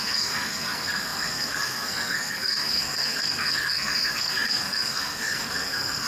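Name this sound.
insect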